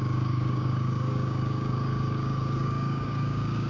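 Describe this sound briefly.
Motorcycle engine running steadily as the bike is ridden along, its note holding even throughout.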